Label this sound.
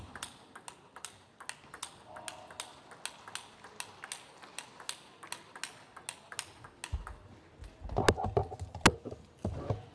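table tennis ball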